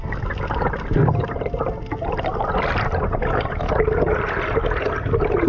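Water heard through an underwater camera: a dense bubbling, sloshing rush with many small crackles. A wavering low tone comes in about four seconds in.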